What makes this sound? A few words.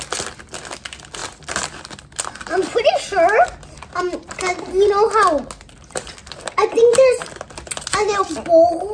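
plastic packaging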